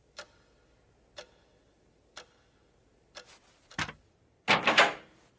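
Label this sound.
clock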